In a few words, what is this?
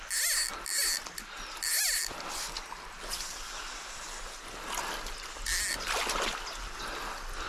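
footsteps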